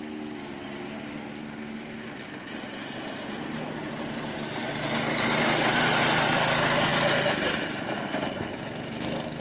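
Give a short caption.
Small go-kart engine running as the kart drives around, its pitch rising and falling with the throttle.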